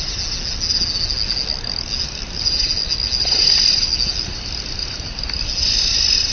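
Steady high-pitched insect chirring, swelling louder twice: around three and a half seconds in and again near the end.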